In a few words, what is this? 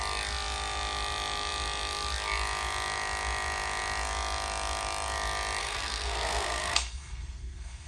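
hair clippers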